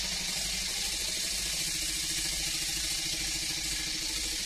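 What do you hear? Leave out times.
Stuart S50 model mill engine running on compressed air fed by hand from an air gun.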